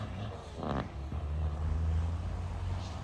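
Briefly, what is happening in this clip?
Big-rig semi tractors' diesel engines running and accelerating hard as the trucks pull away one after another, with blasts of truck horns.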